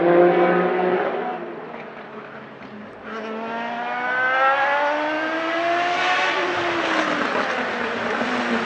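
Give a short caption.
Zytek V8 race engine of the MG-AR1 Furore hillclimb car running on track, its pitch falling and rising as it laps.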